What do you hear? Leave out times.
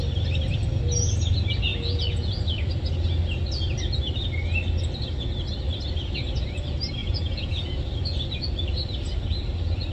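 Many birds chirping and twittering without a break, over a steady low rumble.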